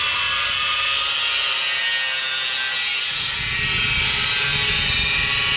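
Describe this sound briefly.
Electric angle grinder with a thin cut-off disc cutting through the sheet-metal casing of an old Magnaflow muffler: a loud, steady grinding whine.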